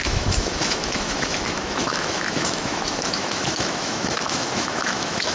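Footsteps of a hiker on a dirt trail, each step a sharp crunch or scuff about once a second, over a steady outdoor hiss.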